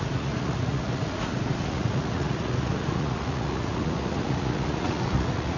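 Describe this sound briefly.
Steady low rumble of road traffic.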